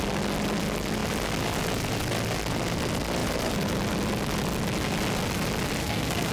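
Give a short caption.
Formula Renault 2.0 race car's 2-litre four-cylinder engine at full throttle, heard onboard, its pitch climbing through each gear and dropping at each upshift.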